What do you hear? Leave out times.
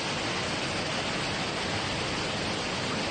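Hurricane rain and wind: a steady, unbroken hiss of heavy rain driven by strong wind.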